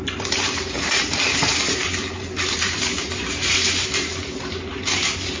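Plastic shaker cup with ice inside being handled as its lid is fitted and closed: irregular light clicks and clinks.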